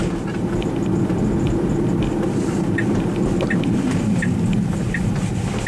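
Low, steady cabin rumble of a Tesla creeping through a turn, with the turn-signal indicator ticking evenly, about three ticks every two seconds, starting about halfway through.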